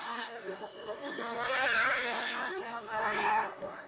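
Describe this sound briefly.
Players shouting on a football pitch.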